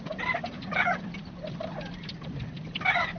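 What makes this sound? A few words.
animal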